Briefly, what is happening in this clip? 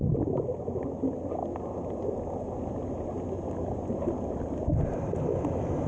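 Scuba regulator breathing heard underwater through the camera housing.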